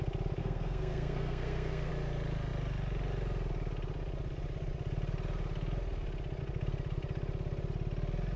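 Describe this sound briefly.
KTM 390 Adventure's single-cylinder engine running steadily at low speed over a rough dirt road.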